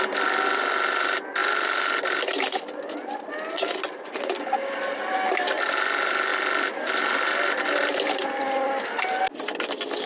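Industrial sewing machine stitching steering-wheel cover material in several short runs of a second or two, stopping and starting, with sharp clicks from the machine and the material being handled between runs.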